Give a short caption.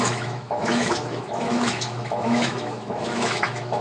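Colormaq LCA11 Black top-loading washing machine agitating a load of towels and cloths in water.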